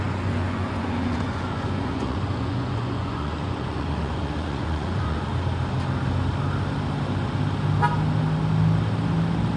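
Motor vehicle engine idling with a steady low hum under general street and traffic noise, with a short click about seven and a half seconds in.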